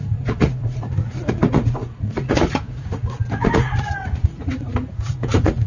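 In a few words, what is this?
chicken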